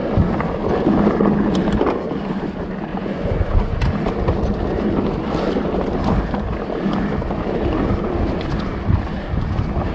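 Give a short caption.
Mountain bike being ridden over a rough trail: tyres rumbling and the bike rattling with many small knocks, while wind buffets the microphone.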